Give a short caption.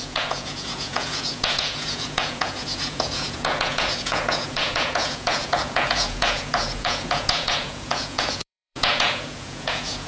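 Chalk writing on a blackboard: a rapid run of short taps and scratchy strokes as the chalk forms letters.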